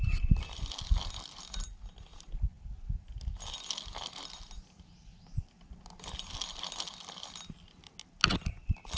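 Closed-face spincast fishing reel being cranked in spells of one to two seconds, its gears whirring and rattling as line is wound in against a hooked turtle, with a few handling knocks.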